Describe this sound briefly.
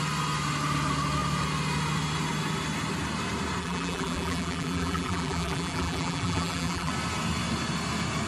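Crown Sumo rice combine harvester's engine running steadily.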